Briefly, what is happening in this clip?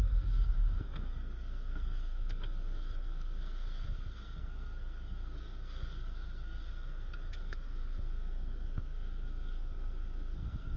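Car cabin noise while driving through a snowstorm.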